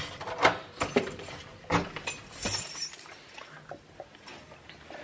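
A few sharp clicks and knocks, irregularly spaced over the first three seconds, then only faint background noise.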